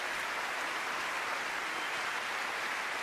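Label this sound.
audience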